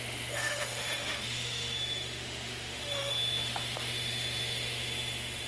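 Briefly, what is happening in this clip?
Table saw running with a steady motor hum while wooden strips are crosscut to length against a stop block, the blade cutting wood a couple of times.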